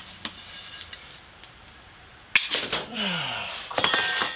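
An aluminium strip being bent by hand on a concrete floor: a few light clicks, then a sharp crack about halfway through, followed near the end by a string of clinks and briefly ringing metal knocks.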